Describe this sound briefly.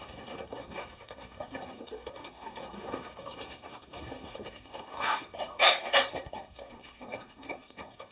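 A flock of domestic chickens, hens and roosters, clucking steadily.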